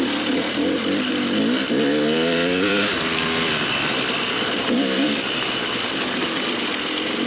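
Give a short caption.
Dirt bike engine revving up and down as the throttle is worked over rough trail.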